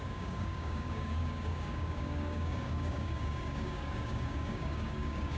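Diesel engine of heavy Komatsu earthmoving machinery running with a steady deep rumble, a thin steady tone sounding above it.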